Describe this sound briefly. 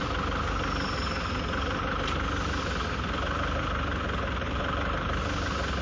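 Forklift engine running at a steady idle-like speed.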